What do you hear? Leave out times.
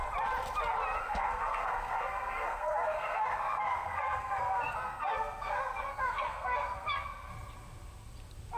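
A pack of hounds baying in full cry while running a fox.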